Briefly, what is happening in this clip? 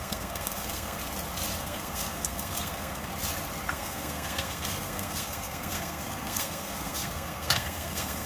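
Wooden spatula stir-frying rice in a stainless steel wok: steady scraping and sizzling with scattered clicks and knocks of the spatula on the metal.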